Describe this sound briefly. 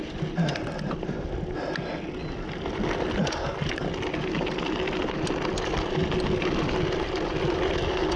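Mountain bike rolling down a dirt trail: the tyres run over packed dirt and loose grit as a steady noise with a faint hum, while the bike gives off frequent small clicks and rattles over the bumps.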